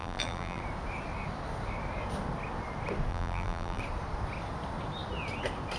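A bird calling in a run of short, repeated notes, about two a second, over a steady low background rumble.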